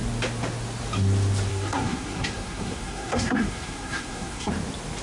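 Classical guitar with a few low notes left to ring and fade, then a quiet stretch of scattered light clicks and knocks, the loudest two close together about three and a half seconds in.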